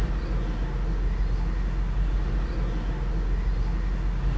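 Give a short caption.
Street traffic.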